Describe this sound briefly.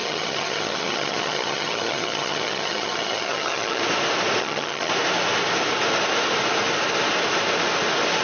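Piston engine and propeller of a 1960s four-seat light airplane, heard inside the cabin in flight: a loud, steady drone.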